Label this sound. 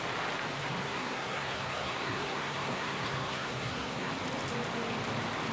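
rain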